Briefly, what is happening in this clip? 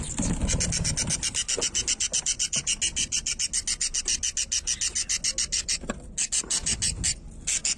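Budgerigar chick calling from its clay-pot nest as a hand reaches in.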